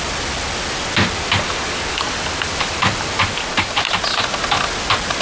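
Typing on a computer keyboard: an irregular string of key clicks, with two louder taps a little over half a second in and a scatter of lighter keystrokes after.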